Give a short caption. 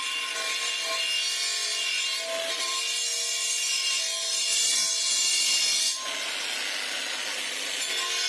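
Angle grinder with a rubber-backed abrasive disc sanding down the weld on a cast aluminium wheel rim: a steady motor whine under the hiss of the disc rubbing the metal.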